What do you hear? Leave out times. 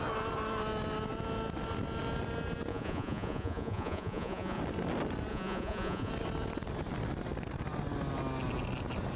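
A 125cc, 30 hp two-stroke kart engine heard from on board.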